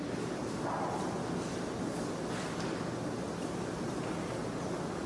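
Steady, even hiss of room tone and recording noise, fading in at the very start.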